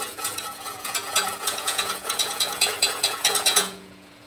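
Wire whisk clicking and scraping rapidly against a stainless steel saucepan, stirring water and butter until the butter melts and the water boils, the first stage of choux pastry. The whisking stops about three and a half seconds in, followed by one more sharp knock of metal on the pan.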